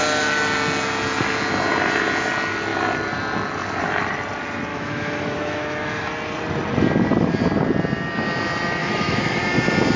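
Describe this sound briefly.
Engine and propeller of a radio-controlled Ultimate aerobatic biplane flying overhead with a steady drone.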